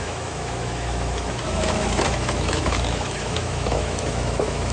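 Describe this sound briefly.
Eastonmade hydraulic wood splitter running: a steady engine hum.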